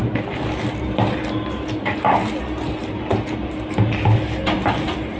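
A hand mixing and kneading raw chicken mince in a bowl: soft wet squishing, with a few brief sharper sounds, the loudest a little under two and a half seconds in.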